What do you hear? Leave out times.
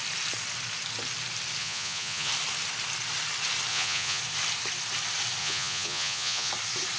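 Raw ground pork sautéing with garlic, onion and tomato in hot oil in a metal wok, sizzling steadily while a spatula stirs and breaks it up, with frequent light taps and scrapes of the spatula against the pan.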